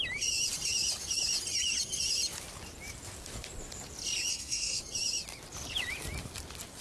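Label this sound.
bird chick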